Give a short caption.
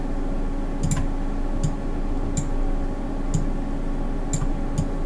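Computer mouse clicking: about a dozen faint, irregular clicks, some in quick pairs, over a low steady electrical hum.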